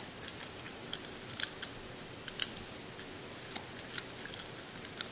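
Cavalier King Charles spaniel chewing a raw cauliflower floret: a quiet run of irregular, crisp crunches and clicks, more than a dozen in all.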